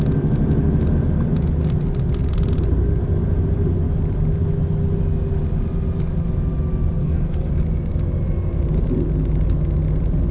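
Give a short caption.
Steady low rumble of diesel engine and road noise heard from inside a Mitsubishi Fuso Aero Ace coach under way, with scattered light clicks through the first two-thirds.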